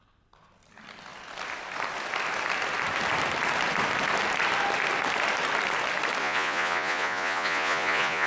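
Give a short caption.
Audience applause.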